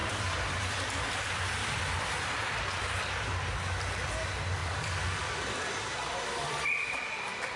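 Steady ice-rink crowd din with voices, then one short, high referee's whistle blast near the end as play is stopped.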